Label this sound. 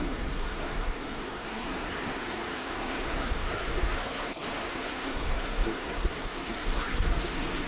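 ambient noise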